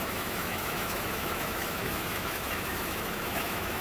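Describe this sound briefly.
Steady rain falling in a sunshower, an even hiss of drops with faint scattered ticks.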